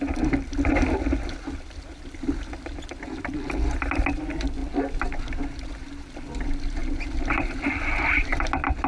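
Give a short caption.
Water rushing and splashing along a sailboat's hull under way, muffled, coming in irregular surges with many sharp clicks and knocks.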